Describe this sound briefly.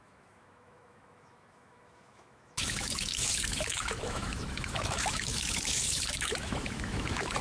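Water splashing and sloshing around an inflatable rowing boat, loud and noisy.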